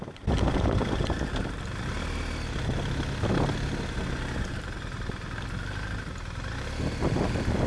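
BMW GS adventure motorcycle engine running steadily at low speed, with tyre and road noise from a gravel track. The sound jumps louder and fuller about half a second in.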